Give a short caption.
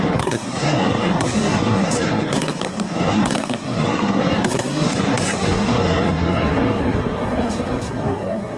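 A dense aerial fireworks barrage by Pirotecnia Valenciana: a continuous run of rapid crackling pops and bangs.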